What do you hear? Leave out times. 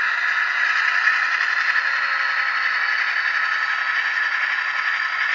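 Sound decoder in an N gauge Dapol Class 68 model locomotive playing a Class 68 diesel engine sound through its small twin speakers. The engine note runs on throughout.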